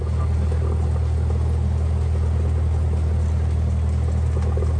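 Piston engine and propeller of a single-engine light aircraft running at a steady speed, a loud even low drone inside the cabin.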